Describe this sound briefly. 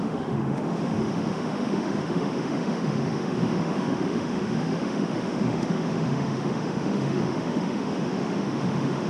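Steady rushing of a fast stream running over riffles.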